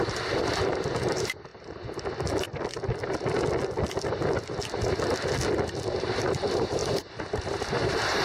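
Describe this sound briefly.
Strong wind buffeting the microphone in gusts, over the rush of storm waves breaking on a harbour breakwater and seawater pouring across the jetty.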